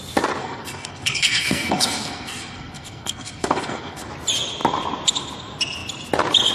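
Tennis rally on a hard court: a series of sharp racket-on-ball strikes roughly a second or so apart, with players' shoes squeaking on the court between shots.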